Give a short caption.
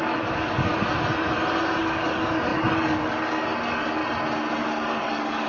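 Sur-Ron electric dirt bike's motor and drivetrain whining while riding, the whine's pitch drifting up and down with speed, with wind rumbling on the microphone.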